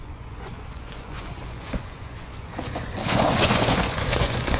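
A few light clicks, then from about three seconds in a crinkling, crackling rustle from a beehive being handled: its covers and frames moved by hand.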